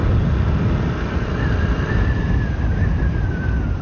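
Wind rumbling on the microphone of a moving motorcycle, mixed with engine and road noise. A faint thin whine comes in about halfway through and slowly drops in pitch.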